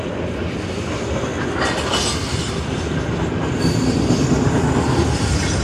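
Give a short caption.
CSX freight train's covered hopper cars rolling past at a grade crossing.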